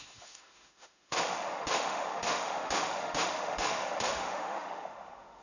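A gun fired seven times in quick succession, about half a second apart, with the shots echoing and the echo fading away over a couple of seconds after the last one.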